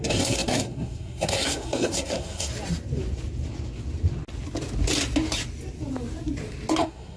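Galvanized tin pails clanking and clinking against each other as they are lifted out of a nested stack: several short metallic knocks with a brief ring, one of the sharpest near the end.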